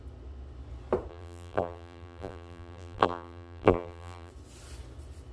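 A blade chopping through soft dough onto a wooden butcher-block board: five sharp knocks, roughly half a second apart, in the second to fourth seconds.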